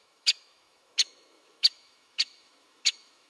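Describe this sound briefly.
Great spotted woodpecker sounds: two loud, harsh notes.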